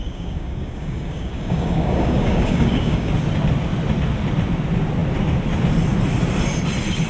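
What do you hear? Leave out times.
Freight train of wagons rolling through the station, wheels clattering over rail joints and squealing.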